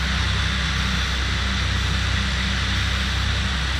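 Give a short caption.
Steady outdoor wind noise on the microphone.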